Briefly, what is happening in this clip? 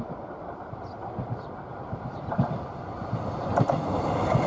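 JR West 381 series electric express train passing at speed.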